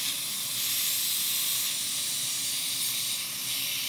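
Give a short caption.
High-speed dental drill with water spray cutting out amalgam fillings from a molar.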